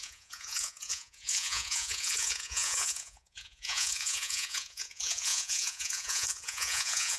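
Clear cellophane crinkling and crackling as it is gathered and bunched up by hand around a small card box, in several spells with short pauses between them.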